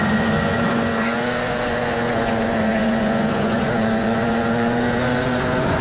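DMAX racing kart's engine running hard at steady revs, heard close up from on board the kart, with a brief dip in the note near the end.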